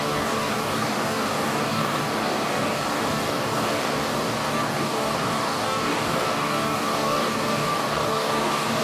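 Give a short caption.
Mining-site ambience of heavy machinery running: a steady, unbroken drone of engine noise with several held hums layered over it.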